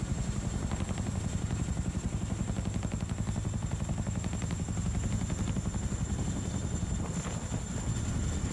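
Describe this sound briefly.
Military helicopters running close by.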